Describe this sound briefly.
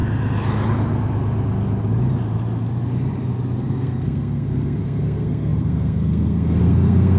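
Honda Gold Wing's flat-six engine running at road speed, with tyre noise on wet pavement.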